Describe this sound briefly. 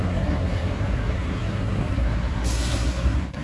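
Steady low rumble of outdoor background noise.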